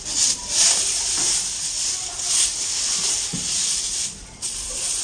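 Clear plastic wrap crinkling and rustling in irregular surges as it is pulled off a new gas water heater.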